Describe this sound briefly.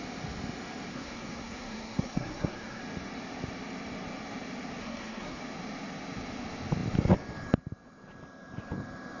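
Hand-held hot-air plastic welding gun running steadily with a steady high whine while it welds a vinyl flooring seam through a speed-weld nozzle.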